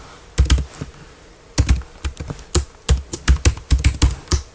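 Typing on a computer keyboard: a few scattered keystrokes, a pause of about a second, then a fast run of keystrokes.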